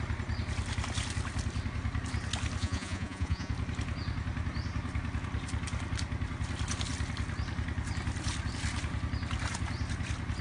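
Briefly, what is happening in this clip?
A small engine running steadily, a low hum with fine rapid pulsing. Over it come scattered splashes and squelches of bare feet wading through shallow muddy water.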